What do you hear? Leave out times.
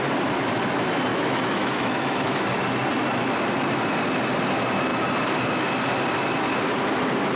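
An R142 subway train running out along the station platform: a steady, loud rumble of steel wheels on the rails.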